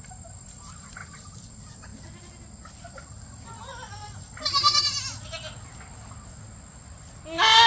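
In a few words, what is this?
goat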